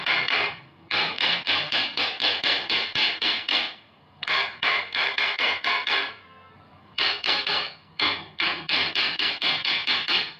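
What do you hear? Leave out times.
Hammer striking the metal alternator end of a GX390-powered generator during disassembly.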